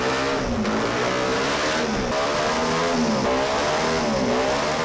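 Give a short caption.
Honda RC142 replica's 124.6 cc DOHC, bevel-gear-driven racing engine being revved on its stand.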